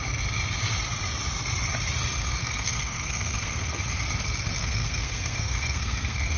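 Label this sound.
hose spray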